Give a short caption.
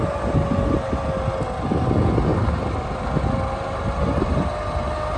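Off-road vehicle driving over rough ground, its engine running with a wavering whine and many knocks and rattles.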